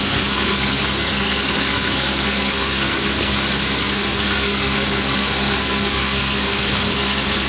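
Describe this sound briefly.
Machinery running steadily: a constant, unbroken motor drone with a steady hum and a high whine.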